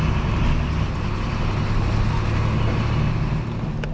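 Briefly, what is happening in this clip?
Road vehicle on the move, heard from on board.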